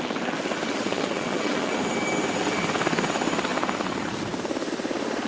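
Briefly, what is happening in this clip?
Military helicopter's turbine engines and rotor running, a loud, steady noise with a faint high whine.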